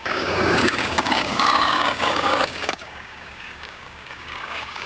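Skateboard wheels rolling on concrete: a loud rushing roll from just after the start to about three seconds in, then it drops to a quieter stretch.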